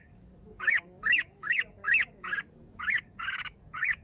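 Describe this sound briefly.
Red-whiskered bulbul calling.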